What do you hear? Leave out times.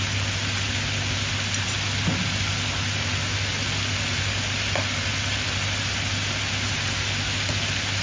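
Sliced pork belly and vegetables stir-frying in a wok.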